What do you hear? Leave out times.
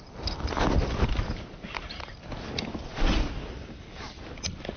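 Close handling noise from a fishing rod and baitcasting reel being worked by hand in a kayak.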